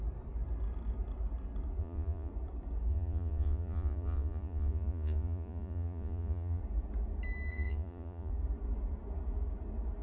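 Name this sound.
multimeter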